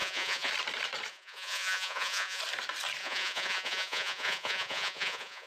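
Wire balloon whisk beating a thick butter-sugar-egg batter in a bowl by hand, the wires clicking and scraping against the bowl in quick strokes. The whisking pauses briefly about a second in and cuts off abruptly just before the end.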